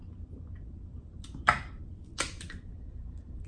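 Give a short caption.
Crab cluster shells cracked and picked apart by hand: a few sharp separate cracks.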